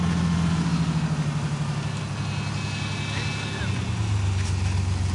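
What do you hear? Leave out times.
Lifted Toyota 4Runner's engine pulling under load at low speed as the truck crawls over large barrel obstacles.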